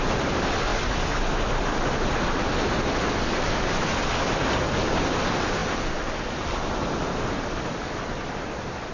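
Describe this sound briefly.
Steady heavy rain with a low rumble of thunder underneath.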